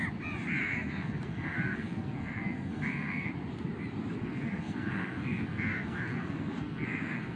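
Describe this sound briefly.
Many birds calling over and over, short overlapping calls, above a steady low rumble.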